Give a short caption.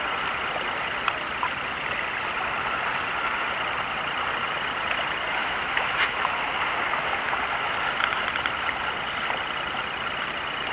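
Steady faint background hiss.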